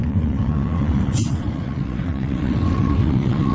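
Semi truck's reverse warning beeper sounding a single steady-pitched tone on and off, faint at first and clearer near the end, over a low engine rumble. One sharp click about one and a half seconds in.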